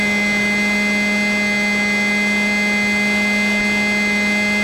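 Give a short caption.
Electric motor and propeller of a ParkZone Stryker flying wing, heard from a camera mounted on the plane: a steady high whine in flight.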